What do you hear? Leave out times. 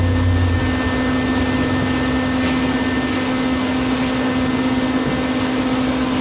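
Steady electrical or mechanical hum of a running machine.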